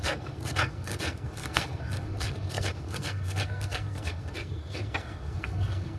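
Kitchen knife chopping fresh fenugreek leaves on a wooden cutting board: quick, irregular knocks of the blade on the board, several a second, thinning out near the end. A steady low hum runs underneath.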